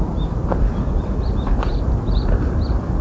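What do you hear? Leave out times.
Small birds chirping in many short, high notes, over irregular footsteps crunching on a forest path and a steady low rumble.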